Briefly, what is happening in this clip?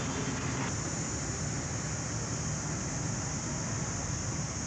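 Steady low rumble of distant road traffic, with a steady high hiss over it and no distinct events.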